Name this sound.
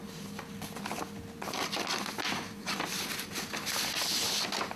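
paper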